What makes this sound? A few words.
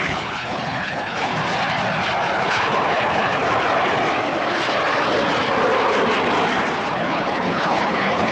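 aircraft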